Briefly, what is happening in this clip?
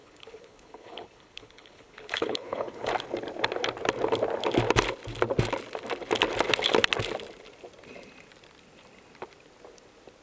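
Underwater sound picked up by a camera below the surface.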